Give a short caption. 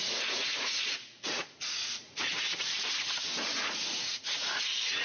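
Compressed-air blow gun hissing in a series of loud blasts with brief breaks.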